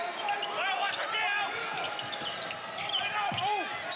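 Basketball shoes squeaking in short chirps on a hardwood court and a ball bouncing, over the noise of an arena crowd.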